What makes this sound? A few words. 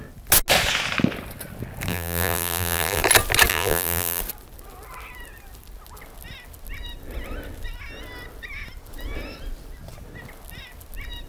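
rifle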